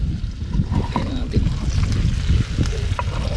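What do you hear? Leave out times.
Shrimp cooking down in a pan, sizzling as the liquid boils off, with a utensil scraping and clicking against the pan as it is stirred.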